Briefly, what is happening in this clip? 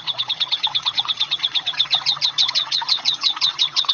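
Fighter lovebird singing its long 'ngekek'.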